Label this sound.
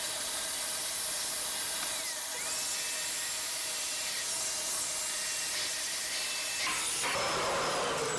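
vacuum cleaner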